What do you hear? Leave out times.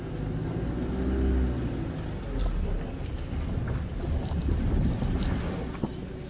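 Low, gusting rumble of wind buffeting a handheld camcorder's microphone, rising and falling unevenly.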